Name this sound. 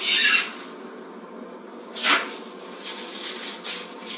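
faucet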